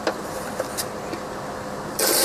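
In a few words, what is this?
drill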